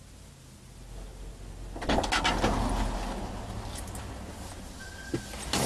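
Car door unlatching with two sharp clicks a little under halfway in, then outdoor noise through the open door and the knocks and rustle of a person climbing into the driver's seat, picked up by a dash cam's built-in microphone inside the cabin.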